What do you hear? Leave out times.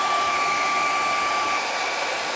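Inexpensive $10 handheld hair dryer blowing steadily on its cold setting.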